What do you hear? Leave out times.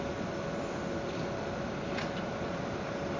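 Model train running on the layout track.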